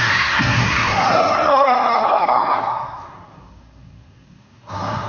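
A person's drawn-out, wordless vocal sound lasting about three and a half seconds, its pitch rising and falling in slow arcs with a breathy edge, like a long moan or sigh. A shorter breathy exhale follows about four and a half seconds in.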